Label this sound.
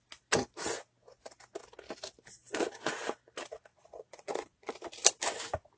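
scissors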